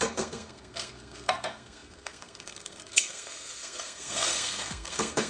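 Canned red kidney beans and their liquid being shaken out of a tin can into a stainless steel saucepan. The metal can knocks and taps against the pot in quick runs at the start and near the end, with a few single sharper knocks and a brief wet pour about four and a half seconds in.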